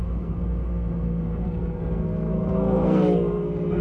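1953 MG TD Mark II's 1250 cc four-cylinder engine running as the open car is driven, heard from inside the car. The engine note rises and then falls briefly about three seconds in.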